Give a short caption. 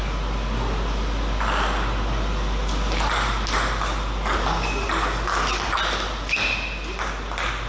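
Table tennis rallies.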